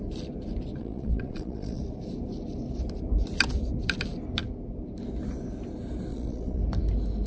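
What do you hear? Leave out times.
Pencil tapping dots and scratching lines on paper, with small clicks and taps as a metal-cased compass is picked up and set down on the board, over a steady low hum.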